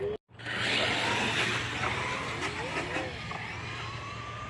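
1/10-scale RC short-course trucks racing down an asphalt strip: a loud hiss of motor whine and tyre noise. It starts after a brief cut-out about half a second in and fades gradually as the trucks pull away.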